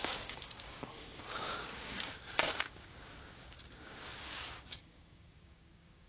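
Rustling and scraping as a person moves about and handles small ice-fishing rods over holes in the ice, with several sharp clicks. It stops about five seconds in.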